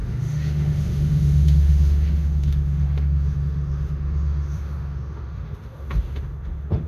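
A passing vehicle's low engine rumble, swelling to its loudest about two seconds in and then slowly fading. Two small clicks sound near the end.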